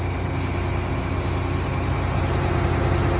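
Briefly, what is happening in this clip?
John Deere S660 combine's diesel engine running steadily with a constant hum.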